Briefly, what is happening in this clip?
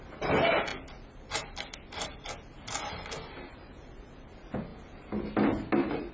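Handling clatter: a glass jar moved about in a cardboard box and a homemade airgun laid down on a shelf, a run of irregular knocks and clicks.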